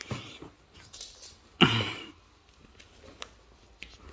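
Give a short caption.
Rustling and handling noise as a hand strokes a tortoiseshell cat's fur close to the phone.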